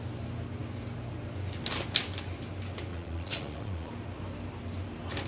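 Plastic bag of shredded mozzarella crinkling a few times, in short sharp rustles, as a hand takes cheese out of it. A steady low hum runs underneath.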